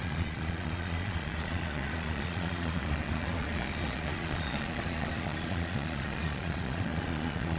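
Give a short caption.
Freight cars of a manifest freight train rolling steadily past at close range: steel wheels running on the rails make a loud, even noise, with faint high-pitched wheel squeal at times.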